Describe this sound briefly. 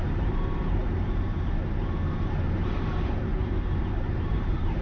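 2003 Pierce Dash fire truck running on an emergency response: a steady heavy rumble of engine and road noise.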